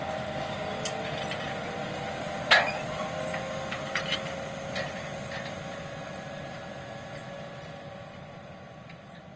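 A 520-horsepower John Deere 9520RX narrow-track tractor pulling a 36-row John Deere DB90 corn planter, its engine running steadily and fading as it moves away. Scattered knocks and clatter ride over it, the loudest about two and a half seconds in.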